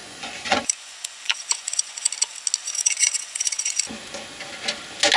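Scattered light clicks and ticks of pliers working along a plastic headlight lens, pulling out heat-softened Permaseal sealant, with a louder click about five seconds in.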